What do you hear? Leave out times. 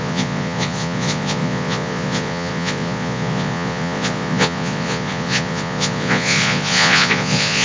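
Pages of a thick paper catalogue being flipped through by hand: a run of small crisp paper ticks and flicks.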